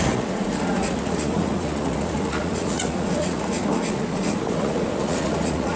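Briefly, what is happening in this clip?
Wooden pencil drawing on paper at a desk: soft, faint scratching strokes.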